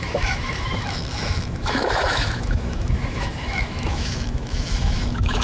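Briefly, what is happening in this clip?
Spinning reel being cranked, its gears turning with a faint mechanical whir.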